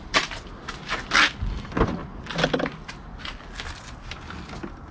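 Scattered clicks, knocks and short rustling noises of hands opening and handling the hard plastic saddlebag lids of a Honda Gold Wing, with a dull thump about two seconds in.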